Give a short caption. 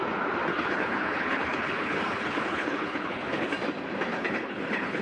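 Freight train cars rolling past close by: a steady loud rumble with the clickety-clack of steel wheels over the rail joints.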